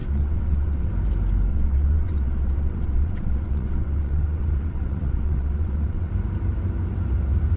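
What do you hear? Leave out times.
A 4x4's engine running at trail-crawling speed, heard from inside the cab as a steady low rumble.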